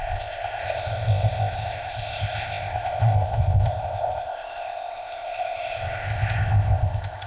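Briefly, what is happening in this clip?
Sea water heard from under the surface.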